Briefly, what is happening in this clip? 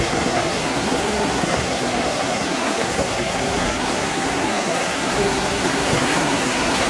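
Small ocean waves breaking and washing up the beach, a steady rush of surf.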